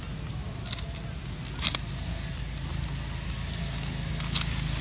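Cardboard phone box handled and pried open by hand, giving a few short clicks and ticks, the loudest a quick double click about two seconds in, over a steady low rumble.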